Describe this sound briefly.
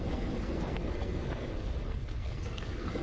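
Wind buffeting the microphone while a downhill mountain bike runs fast over a dirt and gravel trail, its tyres rolling on loose ground and the chain and frame rattling with many quick clicks over the bumps.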